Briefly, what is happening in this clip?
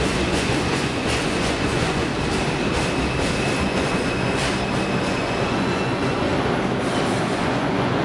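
R142 subway train pulling into the station and braking to a stop: a steady rumble with the wheels clicking over the rail joints and squealing on the rails.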